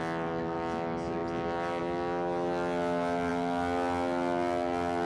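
The Showcat biplane's 450 hp Pratt & Whitney R-985 radial engine and propeller in flight, running at high power in a steady drone that grows a little louder in the second half.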